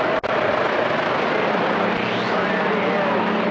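CB radio receiver static: a steady rushing hiss with faint, garbled voices buried in it. A steady tone sounds until a brief dropout under half a second in, and a low hum comes in about halfway through.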